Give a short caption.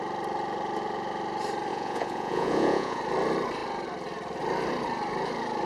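Small motorbike engine running under way with road and wind noise.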